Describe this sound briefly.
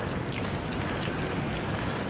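Kittens and a cat eating from a shared dish: faint, scattered clicks of chewing and lapping.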